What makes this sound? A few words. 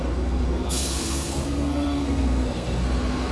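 tram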